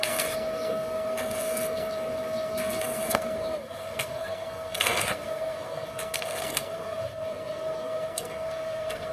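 Short scrapes and clinks of steel rebar rods being handled and laid out around a ceramic tile, about eight in all, over a steady high-pitched hum.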